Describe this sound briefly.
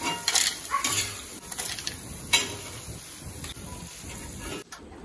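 Boondi frying in hot oil in a kadai, a steady sizzle, with several light clinks and taps of a perforated steel ladle against the pan and strainer as the boondi are scooped out.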